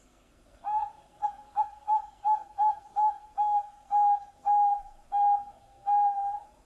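Zebra dove (Bangkok-line perkutut) cooing: starting about a second in, a run of about a dozen notes on one pitch, quick and clipped at first, then longer and more spaced, ending on a long drawn-out coo.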